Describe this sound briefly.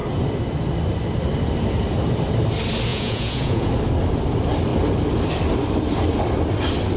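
Tokyo Metro Marunouchi Line 02 series subway train pulling out of an underground station, with a steady rumble.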